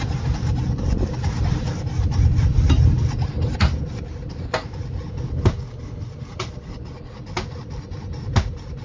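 Hacksaw sawing back and forth through the tough tail of a marlin, over the low running of the boat's engine. From about two and a half seconds in, sharp clicks come roughly once a second.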